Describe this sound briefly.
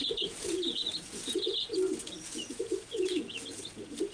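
Wyandotte bantam chicks peeping in bursts of short, high chirps.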